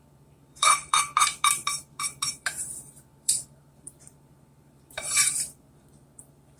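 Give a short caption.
A spatula scraping and knocking against a metal saucepan as macaroni and cheese is scraped out into a bowl, with short metallic ringing. It comes in groups of quick knocks.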